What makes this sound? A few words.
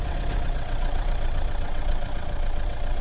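vehicle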